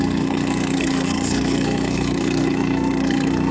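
Small motor boat's engine running steadily at a constant speed, holding one unchanging pitch.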